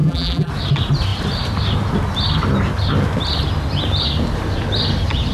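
A small bird chirping over and over, short high chirps about twice a second, with a few faint knocks in between.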